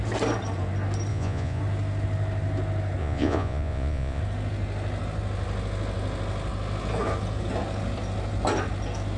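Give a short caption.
Mitsubishi MM35 mini excavator running steadily while its arm and bucket work and it tracks over dirt, with occasional clanks and knocks.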